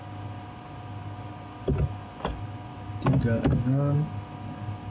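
A few computer keyboard keystrokes, about four sharp clicks in the second half, typing digits of an IP address, over a steady background hum.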